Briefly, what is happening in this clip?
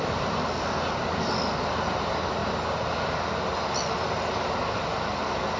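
Steady rushing background noise, like outdoor traffic ambience, that cuts in abruptly just after a moment of silence. A few faint, short high chirps sound over it.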